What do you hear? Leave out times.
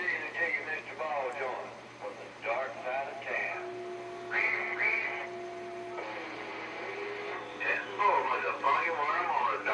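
Distant CB operators' voices coming in over a Galaxy Saturn base radio's speaker, garbled and hard to make out.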